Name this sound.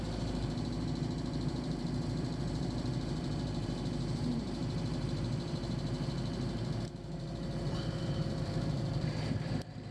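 van engine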